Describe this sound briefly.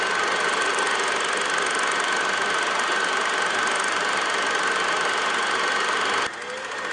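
A steady machine-like running noise with a constant high whine over an even hiss.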